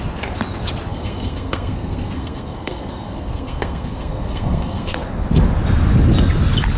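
Pickleball doubles rally: sharp pocks of paddles striking the plastic ball, about once a second. A low rumble rises in the last couple of seconds.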